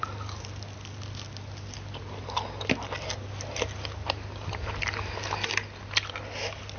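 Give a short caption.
Close-miked chewing and crunching of food eaten by hand, with many short sharp crunches scattered throughout over a steady low hum.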